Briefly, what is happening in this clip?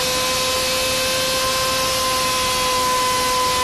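CNC router spindle motor whining at a steady high pitch.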